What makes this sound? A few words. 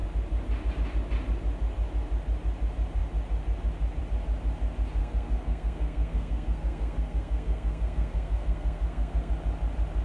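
ship engine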